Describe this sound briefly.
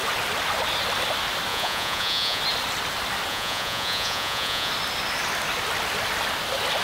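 Small waves lapping softly at the reedy lakeshore, a steady gentle water sound, with small birds chirping faintly in the background.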